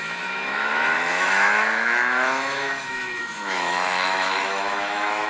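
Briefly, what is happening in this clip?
Freight cars rolling slowly past with a steady high-pitched squeal from the wheels. Over it, an engine accelerates.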